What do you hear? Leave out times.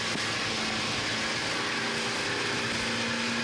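Twin 200 hp outboard motors running steadily at high speed as the boat pounds through rough water, with a constant rushing hiss of wind and spray over the microphone.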